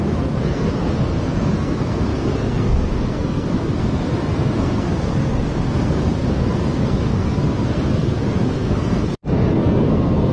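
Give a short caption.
Steady rush of ocean surf and wind.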